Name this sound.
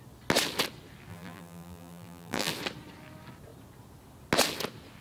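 air pistol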